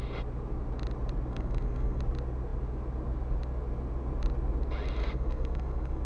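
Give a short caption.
Car driving, heard from inside the cabin: a steady low rumble of engine and road noise.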